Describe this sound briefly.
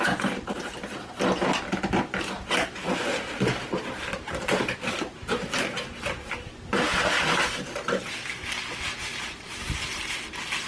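Cardboard boxes and packaging being handled: irregular rustling and scraping with light knocks as boxed items are lifted, shifted and their flaps opened.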